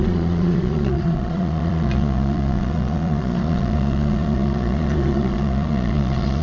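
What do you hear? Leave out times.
Cat 305.5E mini excavator's diesel engine running steadily under digging load, heard from the operator's seat, with a whine that steps up and down in pitch as the boom, bucket and swing move. Occasional short knocks of rocky spoil against the steel bucket.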